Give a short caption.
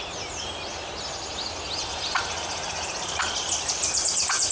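Young wild hen turkey clucking.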